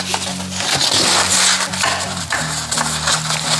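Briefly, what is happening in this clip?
A blue paper towel crumpling and rustling as gloved hands press and fold it around a small circuit board, blotting off the cleaning alcohol. There are several sharp crackles among the rustle.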